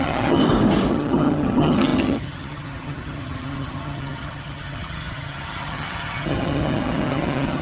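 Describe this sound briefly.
John Deere loader tractor's diesel engine running steadily while its front loader tips a steel windbreak panel onto its side.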